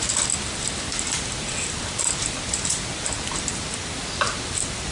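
Vinyl electrical tape being pulled off the roll and wrapped around a receptacle: scattered short crackles and clicks.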